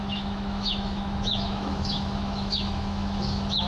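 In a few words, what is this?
bird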